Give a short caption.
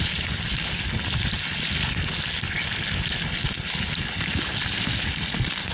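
Food sizzling steadily in a small frying pan held over a wood campfire.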